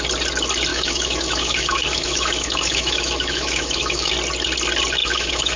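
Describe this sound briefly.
Aquarium air bubbler: a steady stream of bubbles rising from an airline and breaking at the water surface, a continuous bubbling and splashing hiss with many tiny pops, over a steady low hum.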